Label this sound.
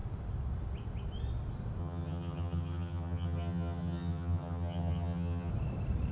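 birds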